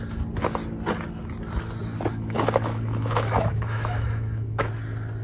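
Footsteps and small handling scuffs and clicks, crunching on the ground, over a steady low hum.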